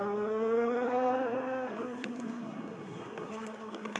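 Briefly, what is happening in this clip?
A motor engine's steady hum.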